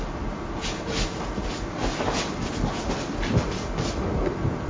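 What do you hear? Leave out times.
Soft, irregular rustling and rubbing from a person moving about and handling things, over a faint steady hum.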